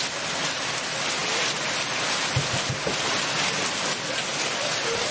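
Heavy rain pouring down steadily, with a couple of low thuds about two and a half seconds in.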